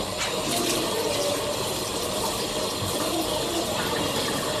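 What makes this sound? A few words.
chopsticks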